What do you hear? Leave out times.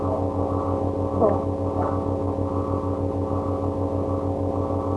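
Steady electrical hum, a low buzzing drone with a faint even pulse in it.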